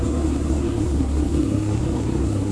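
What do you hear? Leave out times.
ATV (quad bike) engines running at a steady, unchanging pitch while riding.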